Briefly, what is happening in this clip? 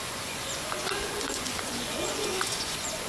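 A small bird chirping.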